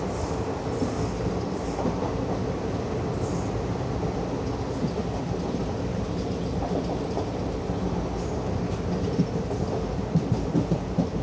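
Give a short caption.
Passenger train coach running along the line, its wheels rumbling steadily on the rails.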